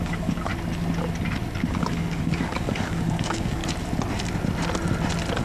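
Hoofbeats of a horse loping and turning a barrel pattern on a soft dirt arena: a quick, uneven run of dull thuds.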